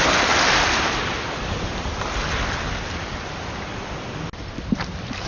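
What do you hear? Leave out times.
Small lagoon waves washing onto a coral-gravel beach, with wind on the microphone.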